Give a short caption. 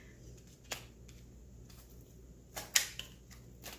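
A tarot deck being shuffled by hand.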